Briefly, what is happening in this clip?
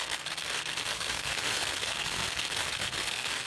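Small hard wheels of a kick scooter rolling fast over asphalt: a dense, steady crackling rattle.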